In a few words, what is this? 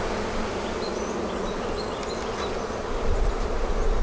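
honeybees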